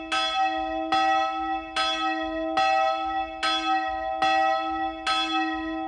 Wyspa Sobieszewska, Gdańsk, Poland - Dzwony